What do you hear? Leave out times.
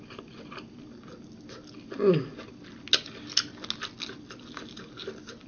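Close-up eating of seafood boil: chewing and crunching with many sharp clicks as crab shell is picked apart and corn on the cob is bitten. A couple of short falling 'mm' hums.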